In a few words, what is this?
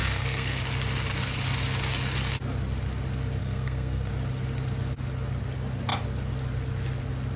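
frying food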